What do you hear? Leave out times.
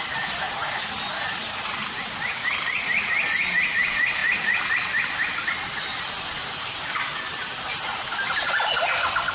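Mixed birdsong from several wild birds: repeated rapid trills and short whistled calls over a steady high hiss.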